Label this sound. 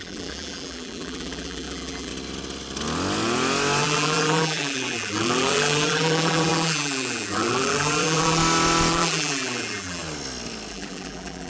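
brush cutter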